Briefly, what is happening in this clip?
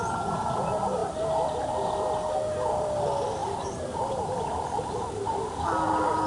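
Several voices talking and calling over one another, muffled, with most of the sound low in pitch as on an old film soundtrack.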